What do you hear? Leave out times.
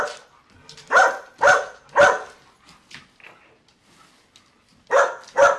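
Dogs giving sharp play barks while wrestling and chasing, eight barks in quick groups of three, three and two.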